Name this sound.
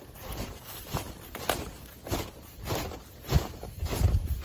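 footsteps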